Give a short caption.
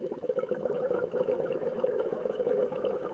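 Rushing, bubbling water heard underwater, muffled and busy.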